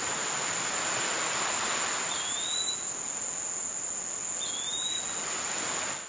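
Rainforest insects keeping up a steady high-pitched drone, with a bird giving a short rising whistle three times. The sound fades out near the end.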